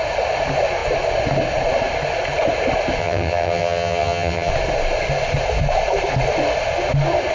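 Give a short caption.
Underwater water ambience picked up by a submerged camera: a steady, muffled watery rush with occasional low thumps and knocks.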